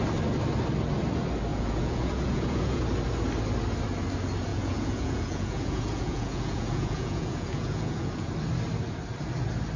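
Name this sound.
pickup truck engine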